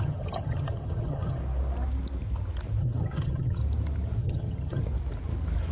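Wet squelching and sloshing as a hand kneads a whole raw chicken in coconut milk in a plastic basin, with many small wet clicks. A steady low rumble runs underneath.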